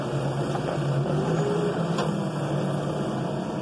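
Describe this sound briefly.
Case 580ST backhoe loader's diesel engine running steadily as the machine is driven.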